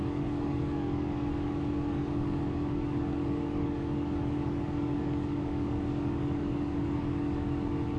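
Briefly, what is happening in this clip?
John Deere tractor's diesel engine running steadily, driving a PTO flail mower through grass. It makes a loud, even drone with a strong steady hum that does not change.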